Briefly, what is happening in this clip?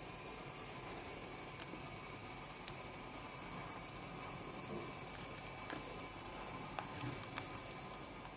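A steady, high-pitched chorus of crickets and other insects, with a few faint clicks.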